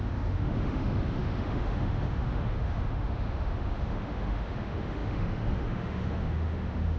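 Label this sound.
engine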